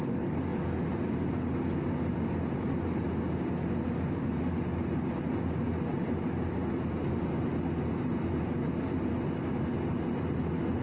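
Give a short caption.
Jet airliner cabin noise in cruise, heard inside the cabin at a window seat beside the engine: a steady, loud low rumble of engine and airflow noise that never changes.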